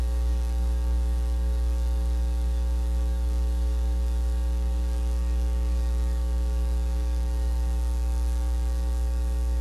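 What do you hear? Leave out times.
Steady electrical hum with a faint hiss: a low mains-type buzz with evenly spaced overtones, unchanging throughout. It is the noise floor of a silent film transfer, with no sound from the boats or water.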